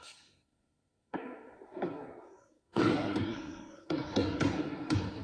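Knocks and clunks from a long red insulated high-voltage tube on a DC test set being handled and refitted to reverse the polarity. A few light knocks, then the loudest clunk a little past two and a half seconds in, then three sharp taps.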